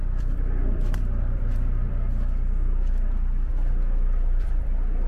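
Rain ambience on a woodland walk: scattered light taps of raindrops on an umbrella over a steady low rumble.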